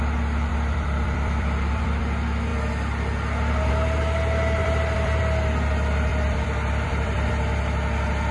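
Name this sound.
forklift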